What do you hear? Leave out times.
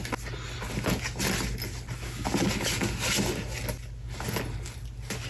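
Rustling and soft irregular knocks of training gear being handled and packed into a fabric gym bag, over a steady low hum.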